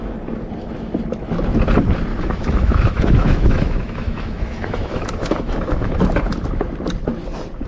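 Mountain bike ridden over a rough dirt trail: wind rumbles on the helmet or bike camera's microphone while the tyres and frame knock and rattle over bumps. The rumble is heaviest about two and a half seconds in, and a run of sharp clicks and knocks follows in the second half.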